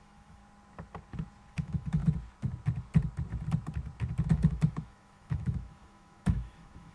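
Typing on a computer keyboard: a quick run of key presses lasting several seconds, followed by a few scattered taps.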